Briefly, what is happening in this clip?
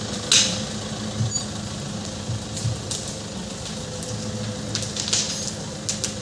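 Parked cars burning: the fire crackles.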